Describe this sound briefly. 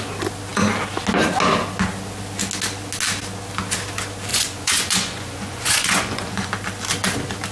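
Sharp kitchen knife cutting and snapping through the shell of a boiled king crab leg on a plastic cutting board.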